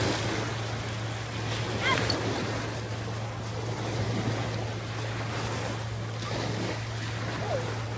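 Small waves breaking and washing onto a pebble beach, a steady rush of surf, with a brief high-pitched call about two seconds in.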